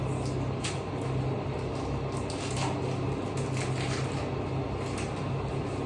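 Cadbury Dairy Milk chocolate bar's wrapper crinkling and crackling in irregular bursts as it is pulled open, over a steady low hum.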